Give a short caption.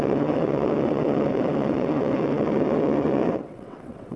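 Hot-air balloon's propane burner firing.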